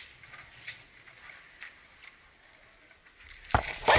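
Soft footsteps and gear rustle, then near the end an airsoft rifle firing a few shots in quick succession on semi-auto, sharp cracks in a small plywood-walled room.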